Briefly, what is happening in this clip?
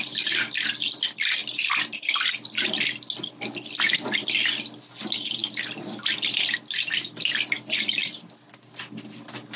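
Water running from a tap into a sink, with irregular splashes and knocks.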